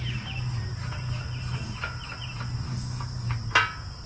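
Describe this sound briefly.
Scattered metal clanks and knocks as a heavy homemade steel tow hitch is handled and fitted onto a truck's front D-rings, two of them louder than the rest.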